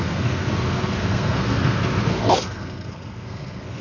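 A golf club striking a ball on a drive: one sharp crack about two and a half seconds in, over a steady outdoor background hiss that drops away after the hit.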